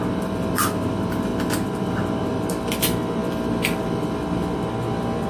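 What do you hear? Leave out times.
Close-up eating sounds of shrimp in butter sauce being eaten by hand: wet mouth clicks and smacks while chewing. A handful of sharp clicks come at irregular moments.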